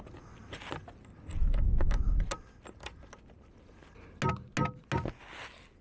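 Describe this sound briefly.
Metal clicks, clinks and knocks from the snowblower's driveshaft yoke being handled with gloved hands while its broken shear pin is replaced.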